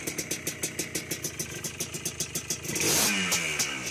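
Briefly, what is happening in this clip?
2001 Yamaha Blaster's single-cylinder two-stroke engine running just after a rebuild.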